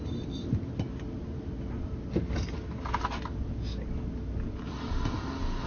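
Scattered light clicks and taps of small parts being handled, then a cordless drill driver with a long bit runs slowly from about four and a half seconds in, its pitch rising near the end.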